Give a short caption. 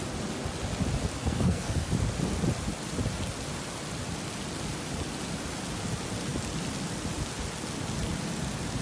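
Heavy tropical rain pouring steadily onto pavement and a flooded street, a dense even hiss.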